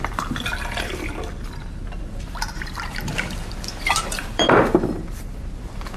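Drink being poured and drinking glasses clinking on a tabletop, with scattered small clinks and one sharp glass clink about four and a half seconds in, the loudest sound.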